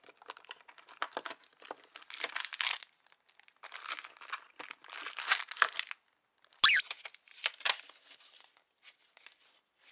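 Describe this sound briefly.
Clear plastic card sleeves and bags crinkling and rustling in bursts as they are handled.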